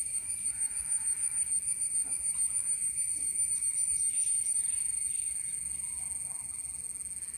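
Steady high-pitched trilling of insects, crickets or similar, pulsing quickly and growing a little fainter in the second half.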